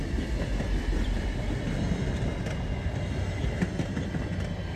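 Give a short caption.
VIA Rail passenger train passing close by at rail level.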